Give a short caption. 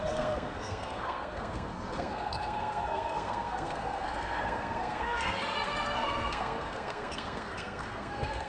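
Players' voices and shouts echoing in a large sports hall, with scattered thuds on the wooden floor.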